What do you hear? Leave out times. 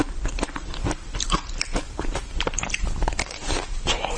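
Close-miked biting and chewing of a chocolate-coated ice cream bar: a dense run of crisp crunches as the frozen shell breaks between the teeth.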